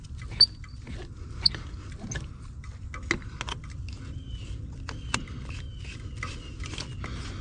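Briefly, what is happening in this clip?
Metal hose fittings clicking and scraping as a quick-connect coupler is fitted onto an outdoor spigot.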